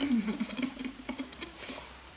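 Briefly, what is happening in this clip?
Chewing on mouthfuls of submarine sandwich, with small wet mouth clicks.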